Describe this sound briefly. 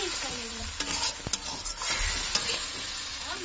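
Onion and ginger-garlic masala sizzling in an aluminium kadai with a little water added, while a steel spatula stirs and scrapes the pan with a few sharp clicks.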